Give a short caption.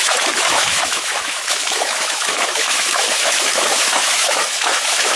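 Horses' hooves splashing and sloshing through shallow marsh water as they wade, a steady run of irregular splashes.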